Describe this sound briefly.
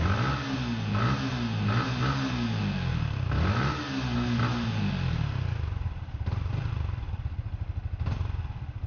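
Yamaha Sniper 155 R's liquid-cooled 155 cc single-cylinder four-stroke engine idling steadily.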